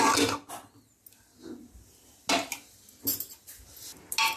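Aluminium pressure cooker lid being twisted open and lifted off after cooking chickpeas: a metallic scrape and ring at the start, then a few short metal clanks, the loudest near the end.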